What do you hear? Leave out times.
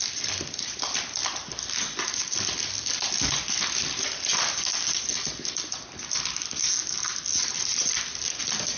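Clear plastic wrapping crinkling as it is peeled and pulled off a small cardboard cube box: a continuous run of irregular crackles.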